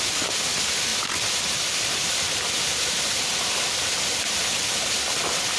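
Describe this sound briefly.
Steady rush of a mountain waterfall, an even hiss of falling water.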